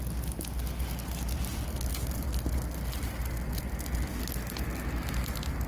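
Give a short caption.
Branches and twigs burning in a metal drum: a steady low rush of flame with many sharp crackles and pops.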